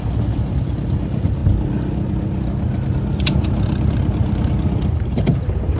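Boat motor running steadily at low speed, a low even hum, with a few light knocks against the boat about halfway through and near the end.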